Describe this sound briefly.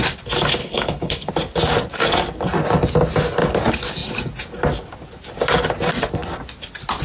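Paper being accordion-folded by hand along score lines: irregular rustling and crinkling, with a few sharp clicks as the folds are creased.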